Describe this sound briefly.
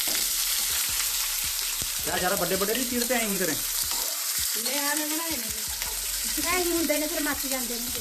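Sliced onions sizzling in hot oil in a metal pan, stirred with a spatula.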